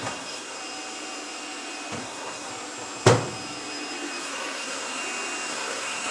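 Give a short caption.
Electric stand mixer running steadily, whipping chantilly cream, its motor giving a steady whine.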